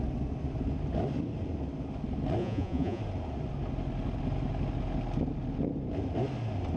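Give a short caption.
Kawasaki sport motorcycle's engine running at low road speed, its pitch rising and falling again and again as the rider accelerates, shifts and rolls off the throttle.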